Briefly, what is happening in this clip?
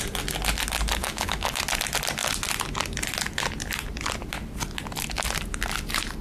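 Crinkling and crackling of the packaging of a small boxed item handled close to the microphone.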